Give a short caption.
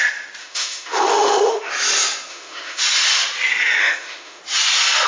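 A person breathing hard from exertion while working with a kettlebell.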